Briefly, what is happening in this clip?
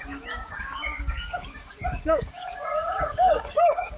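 Several caged white-rumped shamas (murai batu) singing in competition at once: a busy, overlapping tangle of short, varied whistles and chirps that bend up and down in pitch.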